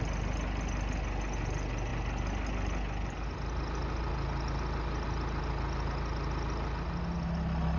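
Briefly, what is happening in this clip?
Backhoe's diesel engine running steadily while it lifts a roof panel on slings.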